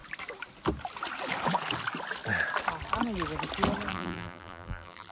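Canoe paddles stroking through calm water, with splashing and dripping, and a few sharp knocks of wood against the boat, near the start, about half a second in and near the end.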